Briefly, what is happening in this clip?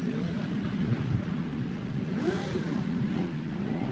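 Many motorcycle engines running as a column of bikes rolls past at walking pace, throttles blipped so the revs rise and fall again and again, overlapping one another.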